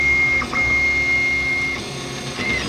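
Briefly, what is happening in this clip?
RepRap Prusa Mendel 3D printer's stepper motors whining as the print head and bed move.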